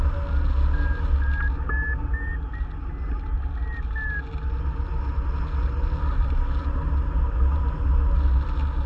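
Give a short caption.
Wind buffeting hard on the microphone of a hang glider in flight, a steady low rumble.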